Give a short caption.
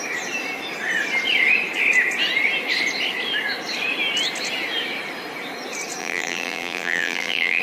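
Many birds chirping and singing together in a busy chorus of short tweets and quick sweeping calls, over a steady background hiss.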